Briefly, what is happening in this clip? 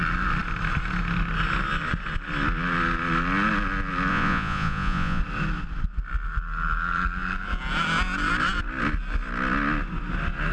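Motocross bike engine, heard from on the bike, running hard under race throttle; its note rises and falls over and over as the rider accelerates and backs off, with a few brief dips when the throttle is shut.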